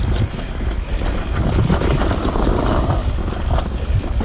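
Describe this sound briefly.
Mountain bike descending a dirt forest trail: wind rushing over the camera microphone and tyres rumbling over the ground, with frequent knocks and rattles from bumps.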